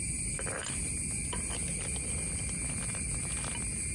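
Snails boiling hard in a clay pot over a fire, a steady bubbling hiss, with a few light clicks as a metal ladle touches the pot.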